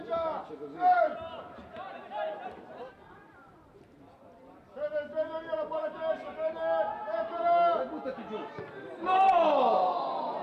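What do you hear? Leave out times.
Several people's voices calling and shouting at a football match, mostly unclear.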